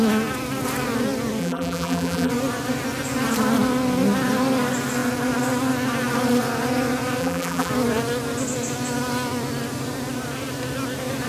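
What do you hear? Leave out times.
A colony of honeybees buzzing around an opened hive in a steady, dense hum of several overlapping pitches. A few short knocks break in now and then.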